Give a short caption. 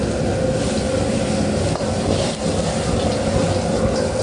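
Commercial wok-station noise: a high-output gas wok burner running hard, with oil and food sizzling in a carbon-steel wok.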